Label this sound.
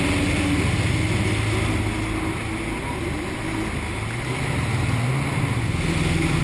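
jet ski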